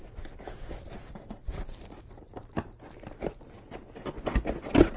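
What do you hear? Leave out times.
Cardboard rifle box being unsealed and opened by hand: packing tape peeled and torn, with packaging crinkling and rustling.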